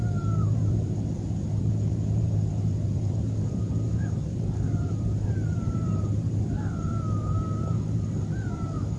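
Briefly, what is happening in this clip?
Gulls calling, a long run of short, falling cries one after another.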